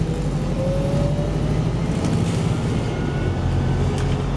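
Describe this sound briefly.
Volvo B5TL double-decker bus's four-cylinder diesel engine heard from on board, worked hard in the way enthusiasts call thrash. Its note rises and falls repeatedly as the bus pulls away and eases off through the bends.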